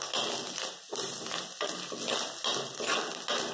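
Metal slotted spoon stirring and scraping fried cashews, almonds, raisins and rose petals in ghee around a clay pot, with a faint sizzle; a quick, even run of strokes, roughly three a second.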